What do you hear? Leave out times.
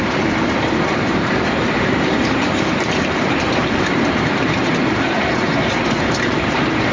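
CNC drilling machine cutting into a metal workpiece: a steady, dense grinding and rattling of the drill biting and chips breaking, with no pauses.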